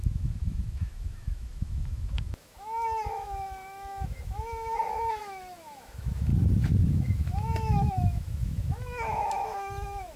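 A cat meowing repeatedly: four drawn-out meows, each about a second long, rising and then falling in pitch. A low rumble, like wind on the microphone, fills the first couple of seconds and returns briefly in the middle.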